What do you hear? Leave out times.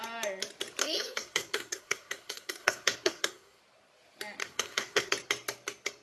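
Fork beating raw eggs in a ceramic bowl.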